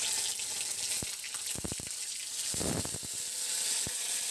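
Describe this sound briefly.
Paneer pieces frying in hot oil in a steel kadai.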